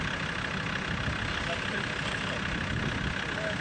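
Land Rover Discovery engine idling steadily.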